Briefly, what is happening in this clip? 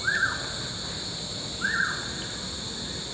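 Outdoor evening ambience: a steady high-pitched insect drone at several pitches.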